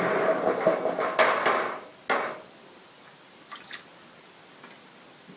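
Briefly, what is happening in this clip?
Hot forged steel being quenched in water.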